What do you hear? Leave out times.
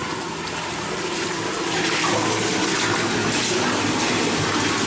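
Stream water rushing through a concrete culvert, with steps splashing through the shallow water.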